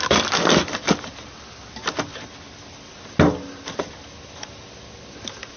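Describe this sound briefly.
Loose metal hardware, nuts and washers, clinking and rattling in a handful of short bursts.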